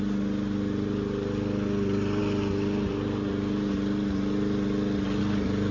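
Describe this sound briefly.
Gas walk-behind push lawn mower engine running steadily at constant speed while cutting grass.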